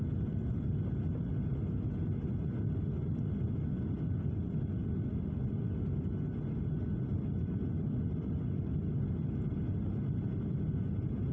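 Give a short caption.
Jet airliner cabin noise on the approach to landing: turbofan engines and air rushing past the fuselage, heard from inside the cabin at a window seat. A loud, even low noise with a few faint steady tones above it.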